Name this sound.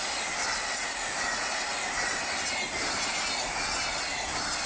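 freight train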